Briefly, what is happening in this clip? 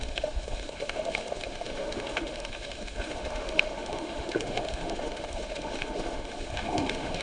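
Water sloshing and rushing around a snorkeler's camera, with scattered faint clicks and crackles.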